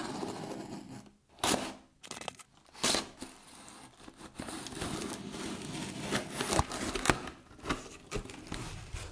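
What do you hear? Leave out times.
Cardboard shipping box being handled open: flaps scraping and knocking, with sharp clicks. Crumpled brown kraft packing paper is crinkling and rustling in loud bursts under gloved hands.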